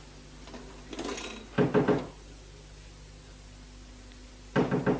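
A person's voice in brief, wordless-sounding bits: a breath about a second in, then short voiced sounds around two seconds and again near the end, over a faint steady hum.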